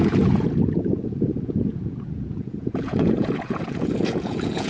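A hooked musky thrashing at the surface beside the boat, splashing in two bouts, one at the start and one about three seconds in, over a steady wind rumble on the microphone.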